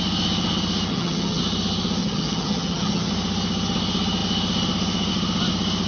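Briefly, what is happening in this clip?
Sawmill band saw running steadily, its blade cutting lengthwise through a jackfruit log: a constant low hum with a steady high whine over it.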